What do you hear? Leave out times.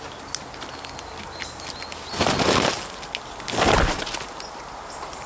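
Wingbeats of a blue jay taking off.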